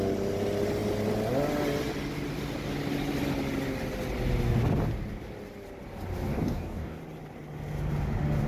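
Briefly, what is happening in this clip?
BMW 335i's N54 twin-turbo inline-six under hard acceleration on track. It rises in pitch through each gear and drops back at several upshifts.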